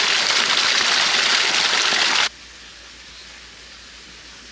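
Water gushing hard from an irrigation pump's outlet pipe, a loud steady rush. It cuts off suddenly about two seconds in, leaving quiet outdoor ambience with a faint low hum.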